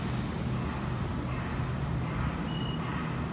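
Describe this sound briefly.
Sydney Trains double-deck electric suburban train moving past along the platform: a steady low electrical hum over running rumble.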